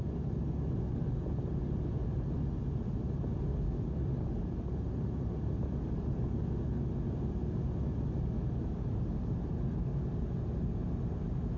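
Steady low road and engine rumble inside the cab of a vehicle cruising at highway speed.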